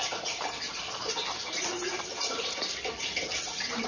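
Paintbrush dabbing and scrubbing dark paint onto a canvas, faint scratchy strokes over a steady background hiss.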